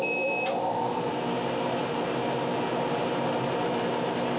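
Laser cutter just switched on, running with a steady hum. One short high beep sounds just after the start as its new control panel boots.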